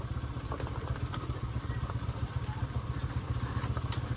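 Motorcycle engine running at low speed over a rough rocky trail, a rapid, steady low pulsing, with a few knocks as the bike jolts over loose stones.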